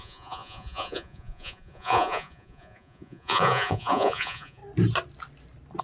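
Water pouring and splashing, with a hissing stream early on followed by three sharp splashes or knocks spaced about a second and a half apart.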